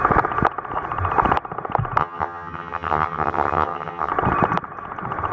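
Underwater sound picked up by a submerged camera: a dense crackling with scattered sharp clicks, dipping briefly in loudness near the middle and growing louder toward the end.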